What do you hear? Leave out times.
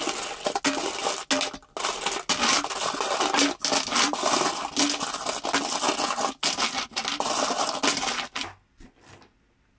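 Stones from a plastic tub clattering into a PVC sewer pipe, rattling against the pipe walls and each other in a dense run of knocks.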